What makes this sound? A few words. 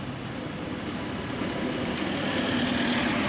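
traffic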